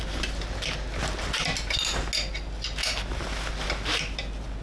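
Scattered light metallic clinks and knocks of a lever bar and tools against the engine and dynamo bracket, as the dynamo is levered over to tension the fan belt; a quick cluster of clinks comes about two seconds in.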